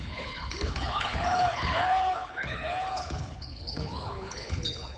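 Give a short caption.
Basketball being dribbled on a hardwood gym floor amid the talk and shouts of players and spectators.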